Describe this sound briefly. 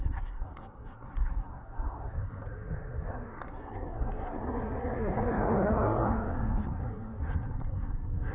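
Wind rumbling on the microphone of a handheld GoPro.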